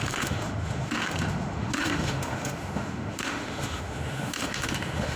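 Sharp knocks and clatters, about five spread a second or so apart, from magnet-fishing gear and pulled-up metal finds being handled.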